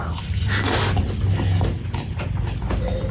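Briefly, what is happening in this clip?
Close-miked hand-eating sounds: fingers squishing and scraping rice across a metal plate, with wet chewing and mouth noises.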